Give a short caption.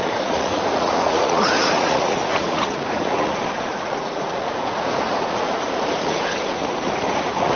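Sea surf washing against a rocky shore, swelling and easing, with wind.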